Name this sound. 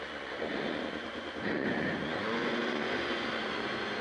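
car engine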